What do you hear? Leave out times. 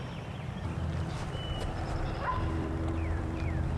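Birdsong: three rapid trills of quick, descending notes, with a few short chirps between them, over a faint steady low hum.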